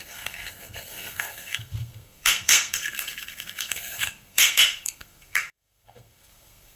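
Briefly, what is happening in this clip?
Pressed eyeshadow being scraped and crumbled out of its plastic compact into a glass dish: soft, dry scratching and crumbling, broken by a few sharp clicks and taps of the plastic compact, several in quick clusters.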